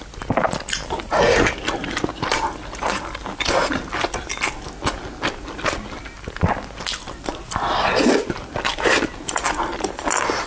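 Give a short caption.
Close-miked eating: a person biting and chewing food, with frequent short, sharp mouth clicks and smacks.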